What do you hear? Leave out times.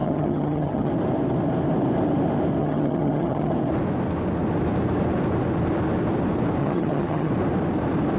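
Steady cabin noise inside a Boeing 737-800 in flight: the even rush of airflow over the fuselage mixed with the drone of its CFM56 turbofan engines.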